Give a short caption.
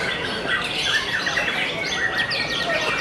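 Several caged white-rumped shamas (murai batu) singing over one another in competition: a dense, continuous mix of rapid whistles, trills and harsh notes.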